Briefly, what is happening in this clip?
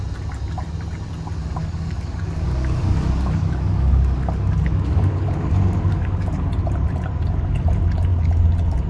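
A mother dog and her puppies lapping milk from a plastic bowl: quick, irregular wet laps and slurps.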